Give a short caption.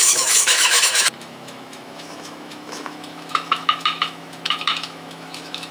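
Cocoa powder being sifted through a sieve over a stainless steel bowl.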